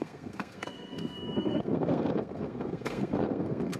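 Rushing wind and vehicle noise with frequent knocks and rustles, and a short steady high beep about a second in.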